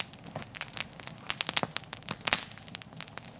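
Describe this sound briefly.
Wood campfire of sticks and branches crackling and popping.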